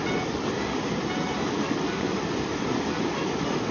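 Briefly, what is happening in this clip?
Small creek water pouring over a rock step into a plunge pool: a steady, even rushing noise.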